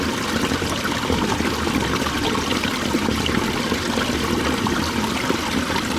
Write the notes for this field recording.
drain of a water basin, the city, the country & me: october 2, 2010